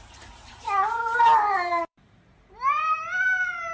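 Domestic cats meowing: two long, drawn-out meows, one about a second in and another starting in the second half with a sharp upward swoop. Each is shaped like a short spoken phrase.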